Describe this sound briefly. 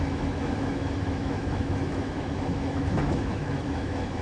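Train running at line speed, heard from the cab: a steady rumble with a constant hum.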